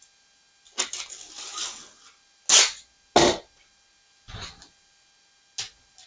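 Clear packing tape pulled off its roll in several short strips, each a brief noisy rasp, along with the tape being torn.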